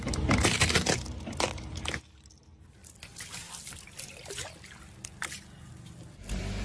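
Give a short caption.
A car tyre rolls slowly over a succession of objects, including crisp pastries, a computer keyboard and plastic paint tubes, crushing each with bursts of sharp crackling and cracking. A low car-engine rumble comes and goes, with short gaps between the crushes.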